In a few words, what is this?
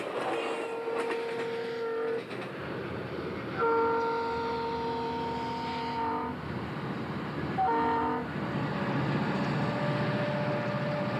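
model train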